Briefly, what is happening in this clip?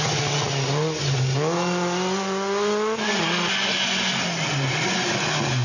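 Historic rally cars on a stage at full throttle, one after another, their engine pitch climbing and falling again and again as they shift gear and lift off.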